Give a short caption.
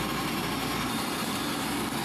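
Brazing torch flame burning with a loud, steady rushing hiss while a service valve is brazed onto the refrigerator compressor's tubing.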